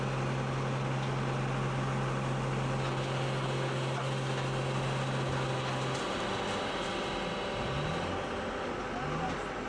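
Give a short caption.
Heavy diesel excavator engines running.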